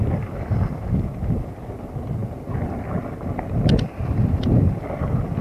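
Wind buffeting the microphone over the uneven low rumble of a mountain bike rolling fast down a dirt forest trail. A few sharp clicks and rattles come about three and a half seconds in.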